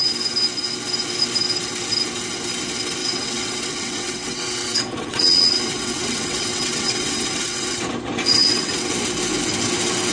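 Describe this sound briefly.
Bench drill press running, its 14 mm twist bit boring through a thin metal cap, with a steady high squeal while it cuts.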